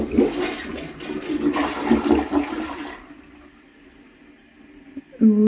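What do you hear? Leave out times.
A newly installed toilet's first flush.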